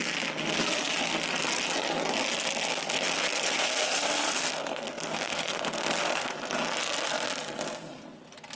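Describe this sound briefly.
Heavily modified Nissan Silvia's engine revving hard in repeated bursts, with loud crackling from the exhaust.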